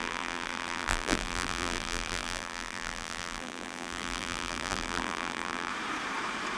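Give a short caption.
360 S9 robot vacuum running: a steady whir from its suction motor and brushes as it cleans.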